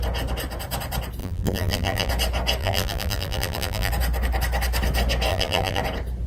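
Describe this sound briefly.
Scratch-off lottery ticket being scraped with a handheld scratcher tool: faint, rapid back-and-forth scratching strokes across the card's coating, broken by two short pauses.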